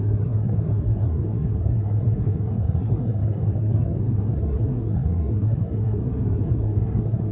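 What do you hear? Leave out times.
Cabin noise of a CRJ-700 regional jet in flight: a steady, loud low rumble of airflow and its rear-mounted General Electric CF34 turbofans, unchanging throughout.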